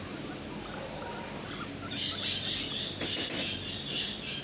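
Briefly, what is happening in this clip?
Guinea pigs eating fresh vegetables and leafy greens from a bowl.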